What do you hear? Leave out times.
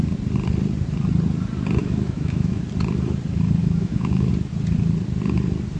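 Domestic cat purring softly and steadily: a tabby mother cat nursing her young kittens.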